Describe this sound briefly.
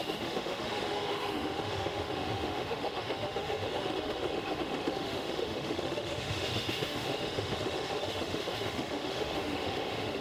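Tank cars of a freight train rolling past, steel wheels on the rails making a steady, continuous clatter.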